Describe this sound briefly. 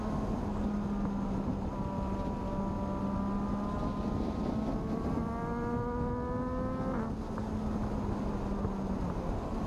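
Motorcycle engine under hard acceleration, its pitch climbing with the revs and dropping sharply at each upshift, several times over, above a steady rush of wind and road noise.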